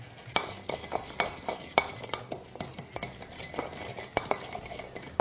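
A muddler crushing a brown sugar cube with bitters and a splash of soda in a metal mixing tin: irregular sharp clicks and scrapes of the muddler against the metal.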